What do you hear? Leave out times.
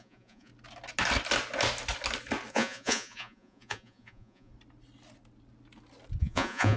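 VHS cassettes and their plastic cases being handled: three spells of clicking and clattering plastic.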